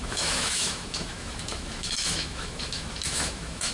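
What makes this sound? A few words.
ritual flags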